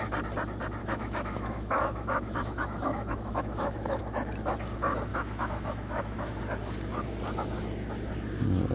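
Dogs panting close to the microphone, quick rhythmic breaths at about three a second.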